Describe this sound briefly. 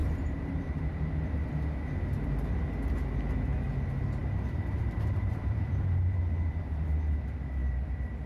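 Road and engine noise heard from inside a moving car: a steady low rumble that rises and falls a little, with a thin steady high whine over it.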